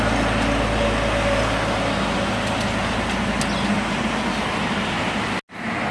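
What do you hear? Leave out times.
Classic Mini's four-cylinder engine idling steadily with the car standing still.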